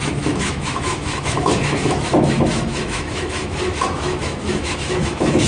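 A hand tool worked back and forth on a cut copper water pipe, making quick rhythmic rubbing strokes as the pipe end is cleaned up before a push-fit fitting goes on.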